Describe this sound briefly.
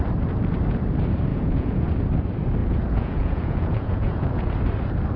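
Loud, steady wind buffeting the camera's microphone at road speed, over the hiss of tyres on a rain-soaked road.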